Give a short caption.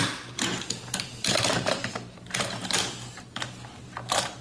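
Irregular clicks and clacks of a plastic Hot Wheels City Downtown Burger Dash playset and a die-cast toy car being handled and knocked on a wooden table.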